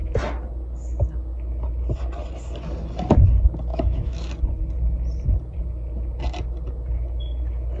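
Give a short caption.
Scattered scrapes, scratches and clicks from hands handling a disposable aluminium foil baking pan of cookie bars.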